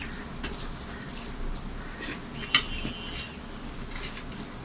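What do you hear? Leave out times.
Bare fingers mixing and gathering wet rice and curry on a stainless steel plate.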